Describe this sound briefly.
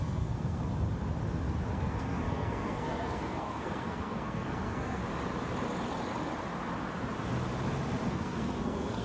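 Tractor-hauled road train driving along, a steady low engine rumble with road noise, heard from aboard one of its carriages.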